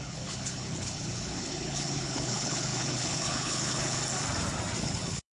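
A motor vehicle's engine running and growing louder as it approaches, loudest a little before the end. The sound cuts off suddenly near the end.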